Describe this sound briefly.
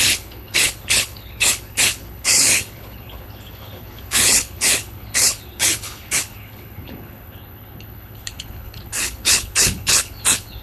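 Aerosol can of Rust-Oleum High Heat ceramic coating spraying in many short hissing bursts, one quick squirt after another with a few longer ones, putting coats of paint on a brake caliper bracket.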